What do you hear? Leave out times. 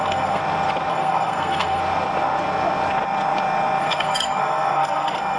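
Electric hydraulic pump of a shop press running steadily with a constant whine, its lower hum shifting in level several times, and a few light metal clicks.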